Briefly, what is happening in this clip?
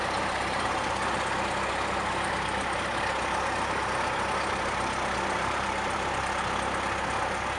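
Cessna 172's four-cylinder Lycoming engine and propeller running steadily at takeoff power, heard inside the cabin as an even drone with a low hum beneath and airflow noise.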